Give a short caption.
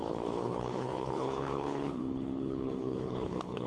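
Onboard sound of a 140cc pitbike's single-cylinder four-stroke engine at race pace, the revs climbing and falling again and again as it accelerates, shifts and backs off for corners.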